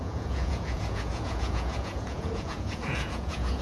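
Knife cutting through the carcass of a spiny-tailed iguana on a wooden block, with repeated short rubbing strokes over a steady low rumble.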